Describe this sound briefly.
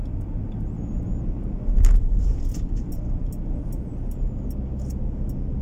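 Car engine and road noise heard inside the cabin as the car pulls away and picks up speed.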